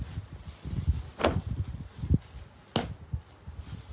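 A cotton blouse being shaken and flapped open, the fabric giving two sharp snaps about a second and a half apart, with rustling and handling of the cloth between them.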